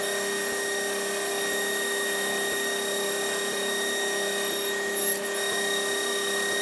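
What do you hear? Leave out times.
Table saw running steadily with a constant whine and no change under load, with a few light knocks of wooden stock being handled on its crosscut sled.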